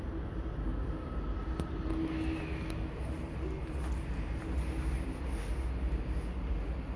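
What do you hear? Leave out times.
Outdoor background noise: a steady low rumble like nearby road traffic.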